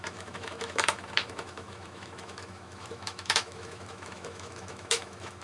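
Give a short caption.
Precision screwdriver driving small screws into the back cover of a Dell G7 7700 laptop: irregular light clicks and taps of the bit and screws against the cover, in scattered clusters with short pauses between.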